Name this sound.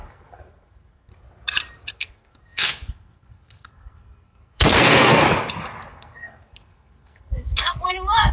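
shotgun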